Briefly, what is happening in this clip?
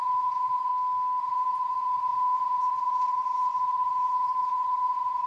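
A steady beep-like tone of one unchanging pitch from the VHS tape's audio, played through the TV while the screen shows a blank picture.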